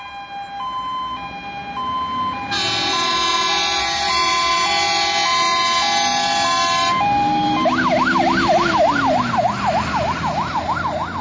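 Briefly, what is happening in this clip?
Fire engine's diesel engine running.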